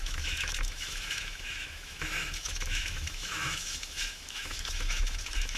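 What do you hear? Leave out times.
Downhill mountain bike running fast over a rocky, rutted dirt trail: wind buffeting the helmet-mounted microphone with continual rattling and knocks from the bike and tyres over rocks and roots.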